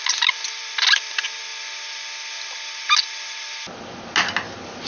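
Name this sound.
handling noise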